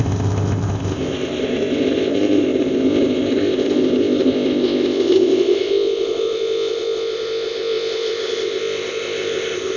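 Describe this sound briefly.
Pro stock 4x4 pulling truck's engine under full throttle during a pull.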